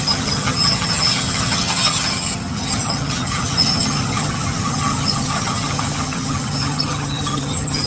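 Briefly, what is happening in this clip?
Heavy diesel engine of earthmoving machinery running continuously, its pitch shifting up and down several times, with two brief drops in loudness.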